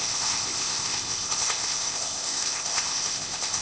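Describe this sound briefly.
MIG welding arc crackling on thin steel box tubing.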